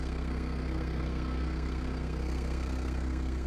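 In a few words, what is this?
engine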